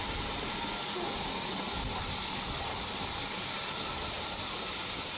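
Steam locomotive 76084, a BR Standard Class 4 2-6-0, close by, with a loud, steady hiss of escaping steam over a low rumble.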